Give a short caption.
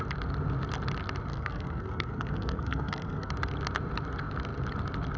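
Motorcycle riding in the rain: a steady engine drone under the hiss of wet road and wind, with many raindrops ticking against the handlebar-mounted camera.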